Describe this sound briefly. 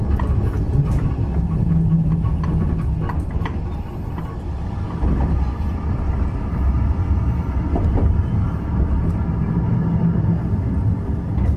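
Keifuku Randen tram car 631 running along the Kitano Line, heard on board: a steady low rumble from wheels and running gear, with a motor hum that swells and fades now and then.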